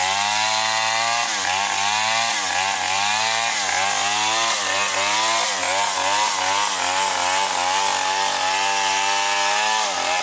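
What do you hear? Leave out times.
Stihl chainsaw running at high revs while rip-cutting a trembesi (rain tree) log lengthwise.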